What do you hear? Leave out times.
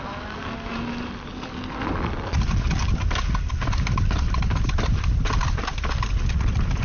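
Electric unicycle ridden over a rough dirt trail.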